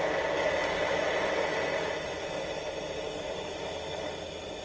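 Pressurised kerosene burner of a Coleman 168K table lamp hissing steadily as it burns, fading gradually over the last three seconds.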